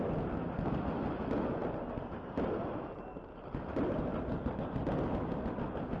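Fireworks display at close range: a continuous dense crackling and banging from fireworks launching and bursting, with sudden louder bangs about two and a half and four seconds in.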